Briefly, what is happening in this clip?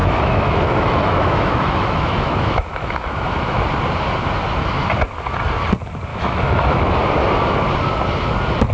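Aerial fireworks shells bursting in a dense, continuous barrage, loud on the camera microphone, broken by several brief gaps in the sound.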